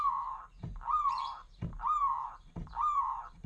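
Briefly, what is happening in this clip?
Zebra dove (perkutut) singing.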